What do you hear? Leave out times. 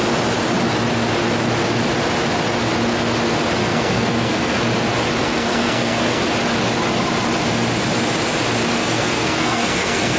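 CPTM Series 7000 electric multiple-unit train pulling out of a station: steady, loud running noise from the passing cars with a constant low electrical hum underneath.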